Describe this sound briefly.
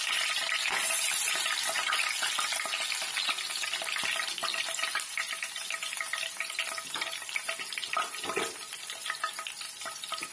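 Green chillies frying in hot oil for a tadka: a dense crackling sizzle with a spatula stirring in the pan.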